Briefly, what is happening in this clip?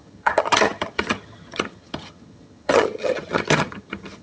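Kitchen handling sounds.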